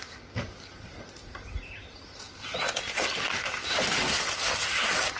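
Canvas awning being swung open by hand: faint rustling and brushing of the heavy fabric with a few light clicks from the arms, busier in the second half.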